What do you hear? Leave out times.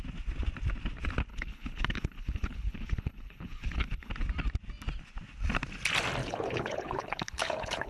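Heavy, irregular rumble of wind and jostling on a microphone strapped to a running dog's back, with many small knocks.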